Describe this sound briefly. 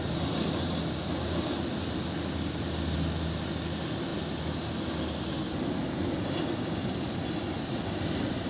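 Steady jet engine noise from an airliner, an even roar.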